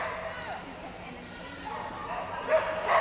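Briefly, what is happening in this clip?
A dog barking sharply several times, in two groups of two or three barks, over background voices.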